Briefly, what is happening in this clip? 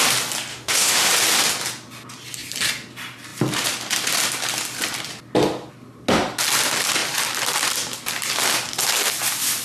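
Plastic grocery bag rustling and crinkling in repeated bursts as groceries are pulled out of it, with a few knocks of bottles and cartons being set down on a countertop.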